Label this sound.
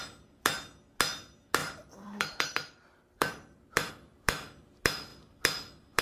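hammer on anvil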